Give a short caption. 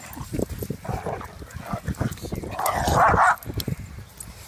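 Small dogs playing and scuffling, with a few short barks.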